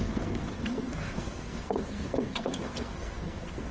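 Applause from a small outdoor crowd dying away into a few scattered handclaps about two seconds in, over a low wind rumble on the microphone and faint murmured voices.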